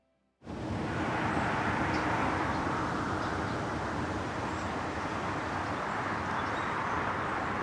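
Steady outdoor ambient noise that cuts in abruptly just under a second in, after a moment of near silence, with a few faint high chirps over it.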